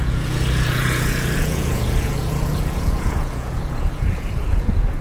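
Street traffic: a motor vehicle's engine running close by, with a swell of hiss about half a second in as it passes.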